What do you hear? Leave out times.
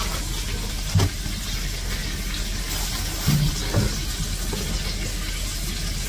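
A spoon stirring potato salad in a plastic bowl, soft and wet, over a faint steady hiss.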